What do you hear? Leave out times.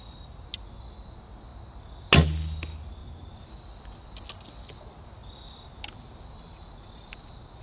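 Two shots from a 43-pound traditional bow, each a sharp string release with a deep thump that dies away quickly.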